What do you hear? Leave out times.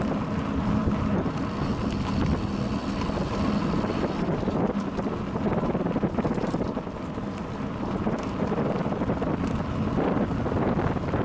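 Wind buffeting an action camera's microphone on a bicycle riding a dirt trail at about 20–25 km/h, mixed with the tyres rolling on the dirt and the bike clattering over small bumps. Steady and loud throughout.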